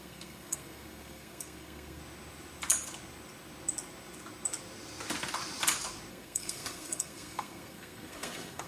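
Computer keyboard keys being pressed: scattered single keystrokes, with a short run of them in the middle, over a faint steady hum.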